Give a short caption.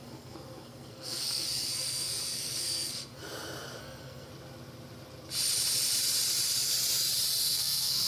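Two long hissing rushes of air or vapor venting through a smoke-puffing steampunk gas mask.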